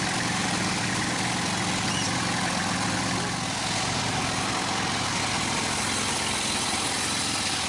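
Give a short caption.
Large vertical band sawmill running steadily, a constant mechanical drone with a faint high whine.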